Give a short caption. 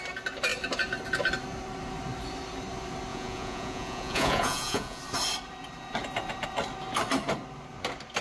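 Rice cake machine running: a steady hum from its motor and pump.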